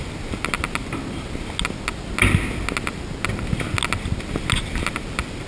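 Footsteps and small knocks and clicks while walking through a narrow stone passage, irregular, with two sharper knocks about one and a half and four and a half seconds in.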